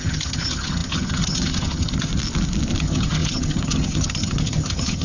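Straw fire burning, with dense crackles and pops over a low rumble of flames, as a young dog carcass is singed on it.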